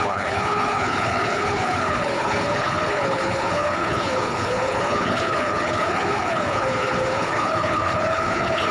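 Heavy diesel construction machinery running steadily, with a high whine that wavers slowly up and down in pitch over a continuous mechanical rumble.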